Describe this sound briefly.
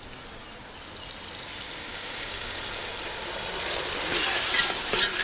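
Paneer curry sizzling in a hot pan as the water just poured into the masala boils off.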